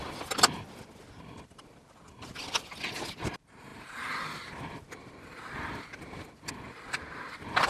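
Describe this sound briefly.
Scalpel blade drawn along a steel rule, slicing sticky-backed abrasive sharpening sheets into strips on a cutting mat: a series of faint scratchy strokes.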